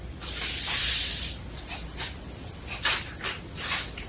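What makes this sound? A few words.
paper rustling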